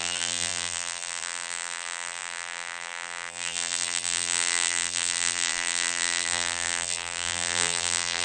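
Handheld corded power drill running at a gypsum ceiling, its motor whine rising as it speeds up and falling as it slows. It runs steadily from about three and a half to six and a half seconds in, dips, then runs again until near the end.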